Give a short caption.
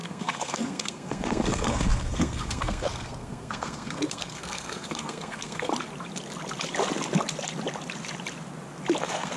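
Hooked trout splashing and thrashing at the water's surface while it is played in on a fly rod, with scattered sharp splashes over steady sloshing water.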